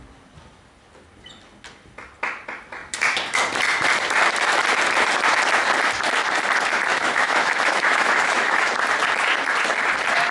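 Audience applauding: a few scattered claps about two seconds in, swelling into full, steady applause about a second later.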